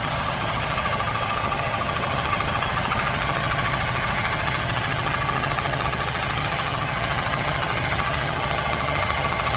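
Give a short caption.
Small 496 cc diesel engine of an Agro-Car rural utility vehicle idling steadily.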